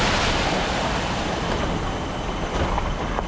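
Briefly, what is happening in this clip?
Off-road jeep running with a low engine and road rumble.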